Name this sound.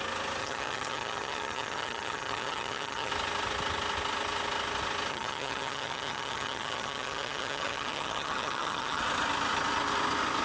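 truck engine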